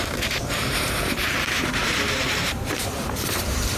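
Sharpie fine-point felt-tip marker drawing on lined paper: short scratchy strokes of the tip across the page, with a few sharp ticks.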